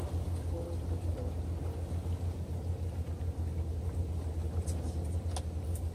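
Steady low rumble, with a couple of faint small clicks about four and five seconds in.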